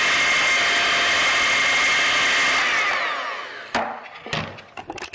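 Electric hand mixer beating thick cookie batter in a glass bowl, its motor running with a steady high whine, then winding down about three seconds in. A few sharp knocks and clicks follow near the end.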